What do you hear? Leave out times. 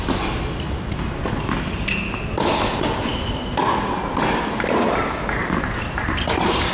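Tennis balls struck by rackets and bouncing on a hard court during a rally, as many sharp pops at uneven intervals.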